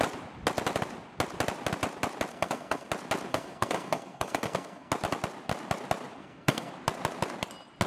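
Several AR-15-style rifles firing rapid, overlapping shots: dozens of sharp cracks in an uneven rhythm.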